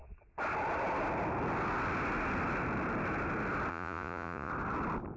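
Model rocket motor igniting about half a second in and firing as a loud, steady rush of noise for about four and a half seconds, picked up by a camera riding on the rocket so close that it overloads. It cuts off sharply at motor burnout, leaving wind noise as the rocket coasts upward.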